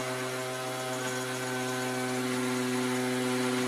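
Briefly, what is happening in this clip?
DeWalt DCD778 brushless 18V hammer drill in first (low-speed) gear, boring a masonry bit into a concrete block: a steady motor whine over gritty drilling noise.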